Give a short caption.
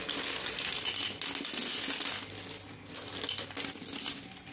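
A big pile of slate pencils stirred and scooped by hand in a steel bowl: a dense, continuous clattering and clinking of the hard thin sticks against each other and the metal.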